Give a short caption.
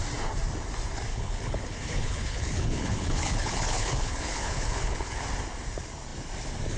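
Wind buffeting the microphone while skiing down granular spring corn snow.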